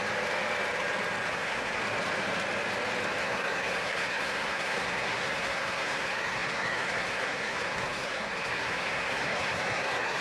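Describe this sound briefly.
Lionel O-gauge model train running on three-rail track: a steady running rumble with a faint high whine.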